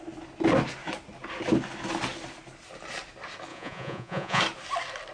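Small cardboard box being handled and opened: the card rubbing and scraping, with a few louder knocks, the loudest about a second in.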